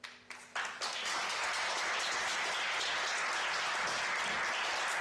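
Audience applauding: a few single claps in the first second, then full, steady applause.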